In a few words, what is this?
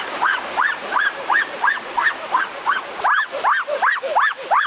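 honking call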